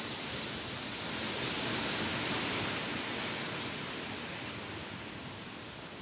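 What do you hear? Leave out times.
Wind blowing through trees, a steady rushing hiss.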